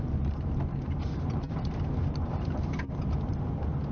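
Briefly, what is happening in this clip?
Vehicle driving on a dirt road, heard from inside the cabin: a loud low rumble of engine and tyres with scattered clicks and knocks from gravel and rattles.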